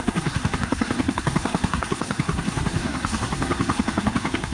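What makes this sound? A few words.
helicopter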